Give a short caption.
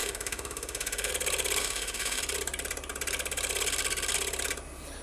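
Wood lathe spinning a natural-edge bowl while a scraper takes light cuts on it: a rapid, even rasping rhythm over the lathe motor's low hum.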